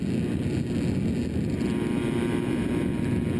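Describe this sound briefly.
Finwing Penguin RC plane's electric motor and propeller running steadily in flight, with air rushing over the onboard microphone.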